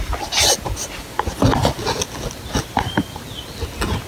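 Light rustling and scattered clicks of nylon webbing straps and plastic buckles being handled, the sharpest click about one and a half seconds in.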